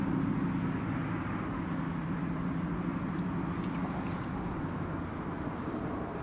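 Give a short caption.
Jet noise from an Airbus A350-1000's Rolls-Royce Trent XWB engines as the airliner climbs away after takeoff: a steady rumble that slowly fades as it recedes.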